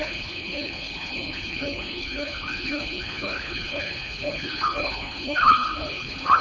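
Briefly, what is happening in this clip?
Riverside wildlife ambience: a steady high insect drone.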